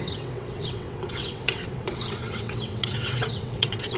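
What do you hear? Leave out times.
Cicadas droning steadily, with a large wooden pepper mill being twisted in short rasping grinds.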